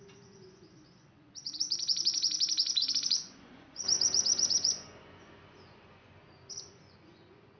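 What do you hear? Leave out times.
Male scarlet minivet calling.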